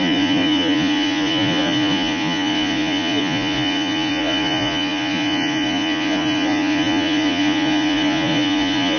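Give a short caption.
Camel CA1530 CNC wood lathe running and cutting a wooden pool cue blank. It makes a steady motor hum with a high, thin whine above it, over an even hiss of the cutter shaving wood.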